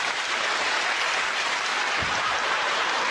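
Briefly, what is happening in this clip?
Live audience applauding steadily.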